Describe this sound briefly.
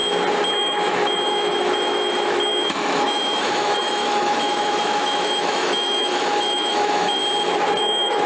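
Karlville K5 Compact shrink sleeve seaming machine running at speed: a steady mechanical hum with a held whine, over a quick, regular high-pitched beeping that goes on throughout.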